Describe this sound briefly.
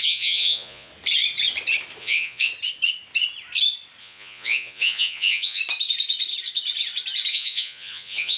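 Birds chirping: short, high chirps coming in quick clusters.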